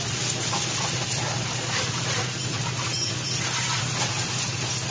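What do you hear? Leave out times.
High-pressure water jet from a coin-operated pressure washer spraying steadily onto a motorcycle and sidecar, a constant hiss of spray with a steady low hum underneath.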